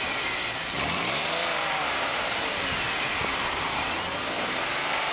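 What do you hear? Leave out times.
2003 BMW 325i's 2.5-litre inline-six engine idling steadily, heard from the open engine bay.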